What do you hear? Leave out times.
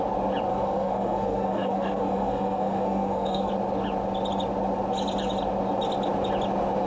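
Bald eagle hatchlings peeping.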